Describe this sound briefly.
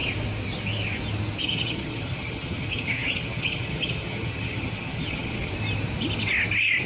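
Steady high-pitched drone of insects.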